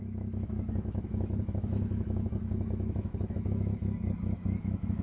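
Pickup truck engine running steadily under load while towing a car through snow, with a dense rattling flutter over the engine note.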